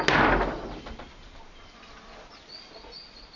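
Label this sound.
hammer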